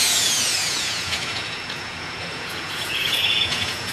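Corded electric drill spinning down after the trigger is released, its high whine falling in pitch and fading away by about one and a half seconds in.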